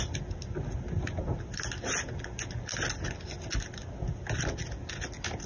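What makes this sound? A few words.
paper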